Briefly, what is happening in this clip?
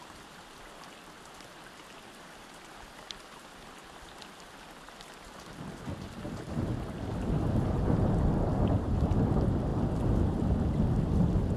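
Thunderstorm: steady rain hissing.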